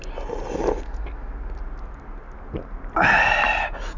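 A spoonful of hot sinigang broth slurped from a metal spoon, a short sip about half a second in, then a louder, breathy sound near the end as he takes in and savours the broth.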